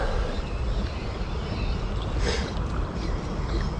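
Steady low rumble of wind buffeting the microphone, with a faint brief rustle about two and a half seconds in.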